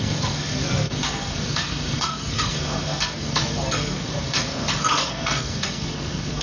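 Steak cubes and vegetables sizzling on a hot steel flat-top hibachi griddle, with irregular clicks and scrapes of a metal spatula and tongs against the griddle as the food is turned.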